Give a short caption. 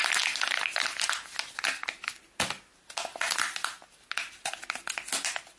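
Kinder Joy egg's plastic-film wrapper crinkling and crackling under the fingers as it is handled and picked at. It starts as scattered crackles and sharp clicks.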